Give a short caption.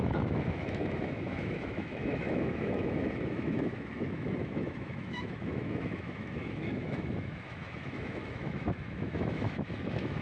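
Small motorcycle engine running steadily while riding along a rough rural road, mixed with rumbling road and wind noise.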